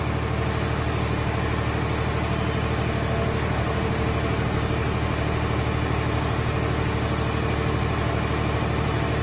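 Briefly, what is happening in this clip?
Steady drone of a scrap car shell baler's power unit running as its grab crane handles a car body.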